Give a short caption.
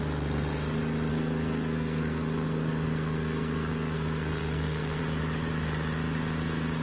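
Carlton SP7015 TRX tracked stump grinder running steadily at working speed, its cutter wheel chewing through a stump and throwing wood chips, a loud engine hum under a rough grinding noise.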